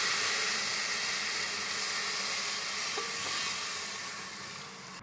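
Milk poured into a hot pan of vermicelli roasted in desi ghee, sizzling and hissing as it hits the hot fat. The sizzle fades over the last second or so.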